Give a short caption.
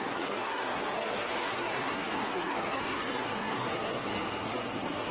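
Steady noise of a New York City subway train running away down the tunnel, wheels on rail.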